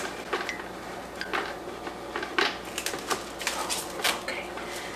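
Plastic cling wrap being pulled and handled, crinkling in a run of irregular sharp clicks and crackles.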